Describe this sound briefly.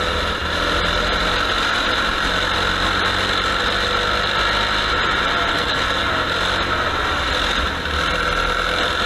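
Racing kart engine running, its pitch rising and falling as the throttle is worked on and off around the wet track, with a low rumble from wind on the microphone.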